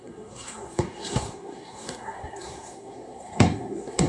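A hand mixing maida flour and water into dough in a bowl: a faint rustle of flour with a few knocks of the hand against the bowl, the loudest a pair about three and a half and four seconds in.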